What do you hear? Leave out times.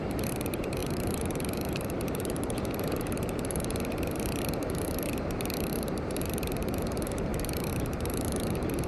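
Ryobi Smurf 1000 spinning reel being cranked steadily, its gears whirring as it winds in line with a squid hooked on the egi lure.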